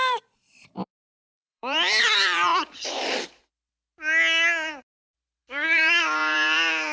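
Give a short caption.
Recorded domestic cat calls played from a cat-sound app, one after another.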